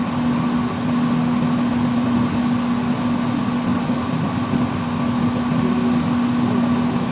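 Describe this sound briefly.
Steady mechanical hum with one constant low tone over an even hiss, unchanged throughout, with a few faint ticks.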